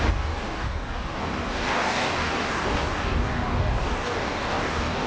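Harbor water washing and lapping in the wind, with wind rumbling on the microphone that eases early on into a steady hiss of wind and water from about two seconds in.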